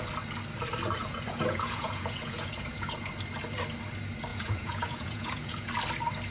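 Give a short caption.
Kitchen tap running in a steady stream into a stainless steel sink while leafy vegetables are rinsed by hand in a bowl, with scattered light splashes and knocks.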